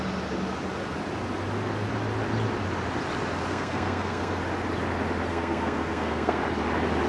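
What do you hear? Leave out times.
Sports-car engines running in city street traffic, their pitch shifting in steps.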